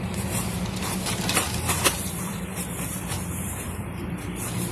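Steady low hum under outdoor background noise, with a few sharp knocks: two close together about one and a half seconds in, and one near the end.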